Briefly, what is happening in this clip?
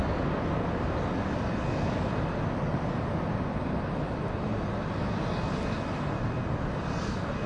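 Jet engines of two F/A-18-family fighters running at takeoff power as they climb away together: a steady, dense rush of engine noise, heaviest in the low end.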